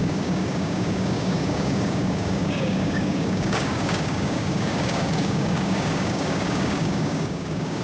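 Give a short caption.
Jet airliner cabin noise while the aircraft moves on the ground.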